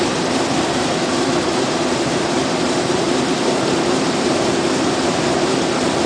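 Yitai needle loom running at speed while weaving zipper tape, giving a steady, unbroken mechanical clatter and hum.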